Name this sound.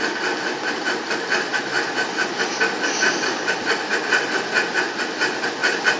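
background noise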